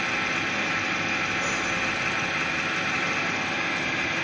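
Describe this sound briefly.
Turbo balancing machine spinning a turbocharger's rotor during an unbalance measurement run: a steady mechanical whirr with several steady whining tones.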